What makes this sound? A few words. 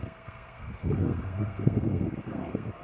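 golf shot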